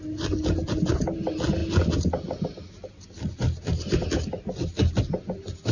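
Felting needle stabbing again and again into short-fibre wool, a faint, uneven run of quick pokes several times a second.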